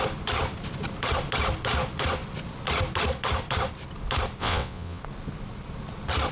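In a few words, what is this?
sewing machine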